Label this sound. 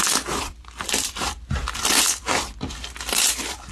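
slime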